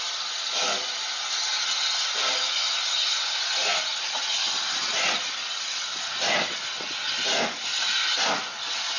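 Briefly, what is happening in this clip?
Southern Railway S15 class 4-6-0 No. 506 steam locomotive starting away with a goods train.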